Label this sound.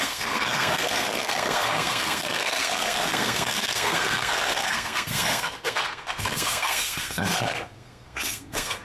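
balloon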